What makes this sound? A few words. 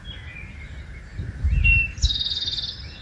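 bird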